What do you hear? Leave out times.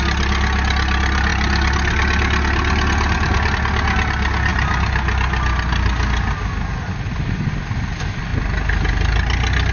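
Engine of a tracked rice-transport carrier running steadily as the loaded machine crawls across the harvested field.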